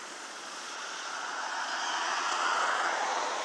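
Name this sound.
car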